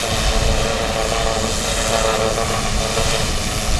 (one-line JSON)
{"title": "Poznan, Podolany district Czorsztynska street - roof cleaning", "date": "2018-04-23 12:25:00", "description": "man washing a roof of a detached house with a power washer. bit wind distortion around 1:45. (sony d50)", "latitude": "52.45", "longitude": "16.88", "altitude": "88", "timezone": "Europe/Warsaw"}